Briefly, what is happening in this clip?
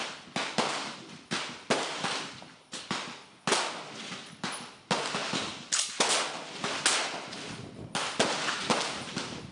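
Rapid, irregular gunfire on an outdoor rifle range.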